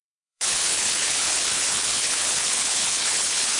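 Steady static hiss, like white noise, cutting in abruptly a little under half a second in after dead silence.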